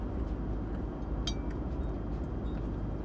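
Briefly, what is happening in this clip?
Steady low rumble of an airliner cabin in flight, the constant engine and airflow noise.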